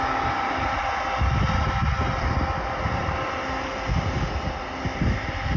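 Wind buffeting the microphone over the steady drone of a cog railway locomotive's engine as it climbs the mountain track. No horn sounds.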